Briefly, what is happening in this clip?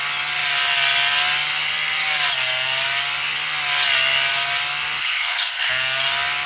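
Engine-driven brush cutter running as it cuts weeds.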